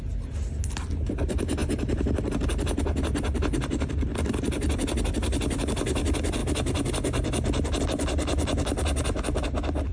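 Edge of a metal challenge coin scraping the coating off a paper scratch-off lottery ticket: a continuous run of rapid back-and-forth scratching strokes.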